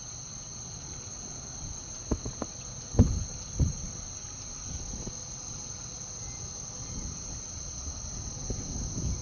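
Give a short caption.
Steady, high-pitched chorus of insects running on without a break.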